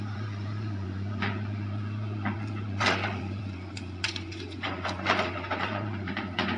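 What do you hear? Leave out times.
Hitachi EX200 excavator's diesel engine running under changing load.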